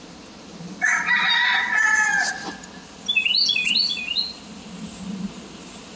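A rooster crows once, a single drawn-out call of nearly two seconds, followed shortly after by a few quick high songbird chirps.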